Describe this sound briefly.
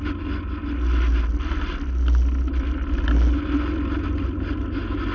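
ATV engine, loud from a camera on the front rack.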